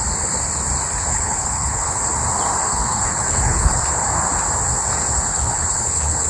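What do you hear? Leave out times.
A steady, high-pitched insect chorus that stays even throughout, with a faint low rumble underneath.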